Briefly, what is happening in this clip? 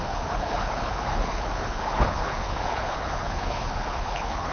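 Steady showroom room tone.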